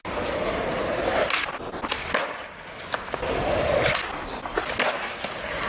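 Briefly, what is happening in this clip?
Skateboard wheels rolling over concrete, with sharp clacks from boards popping and landing on tricks several times over.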